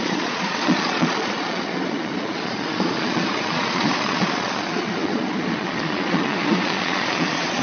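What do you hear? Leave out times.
Diesel multiple-unit passenger train passing close by.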